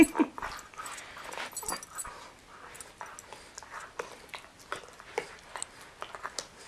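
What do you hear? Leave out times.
Bernese Mountain Dog puppy chewing and mouthing a toy bowling pin: scattered irregular clicks and taps of teeth on the pin.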